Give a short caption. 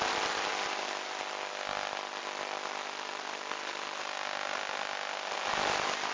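Electric motor and propeller of an FPV RC plane running steadily in flight, a buzzing drone under heavy wind rush on the onboard microphone.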